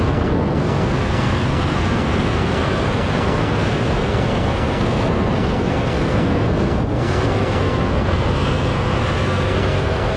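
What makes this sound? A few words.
race car engine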